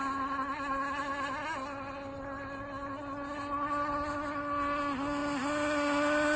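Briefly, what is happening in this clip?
Zenoah 29.5 cc two-stroke gas engine of an RC rigger boat running flat out, a steady high-pitched drone with a few brief dips in pitch.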